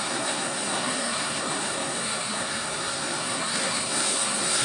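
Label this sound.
bandsaw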